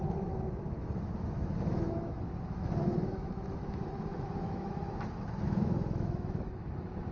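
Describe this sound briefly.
Racing kart's motor heard from on board, its pitch rising and falling over and over as the driver accelerates out of corners and lifts into them, with the motors of nearby karts close by.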